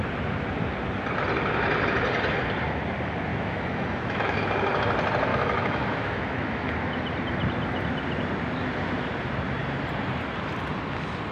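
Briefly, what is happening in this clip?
Outdoor background noise: a steady rush with a few brief swells louder than the rest, and no clear single source.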